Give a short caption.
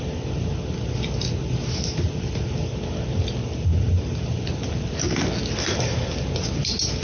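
Small clicks and handling noises of a hand crimping tool and stripped electrical cord as lugs are crimped onto the wire ends.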